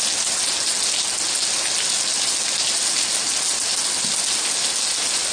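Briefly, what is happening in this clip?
Steady rain falling: an even, constant hiss with many scattered, sharper drop ticks.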